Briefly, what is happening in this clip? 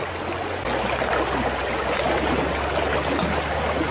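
Shallow rocky stream running and babbling over stones, with splashing from feet wading through the water.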